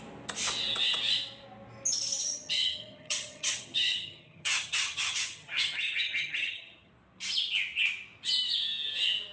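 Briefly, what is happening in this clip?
Songbird giving harsh, rapid rattling 'kretekan' calls, the agitated calls used to provoke other songbirds: short high bursts of fast strokes, one after another with brief gaps.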